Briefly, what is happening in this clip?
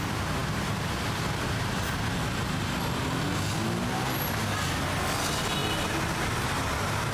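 Steady street traffic noise with engines passing, and a few light clicks from a knife working into a durian's spiky husk.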